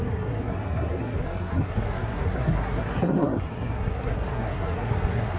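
Steady outdoor rumble of city traffic mixed with wind buffeting the microphone, with a brief louder rush about three seconds in.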